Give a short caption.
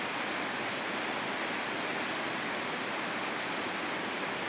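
Floodwater pouring over a river weir and through churning rapids: a steady, even rush of whitewater.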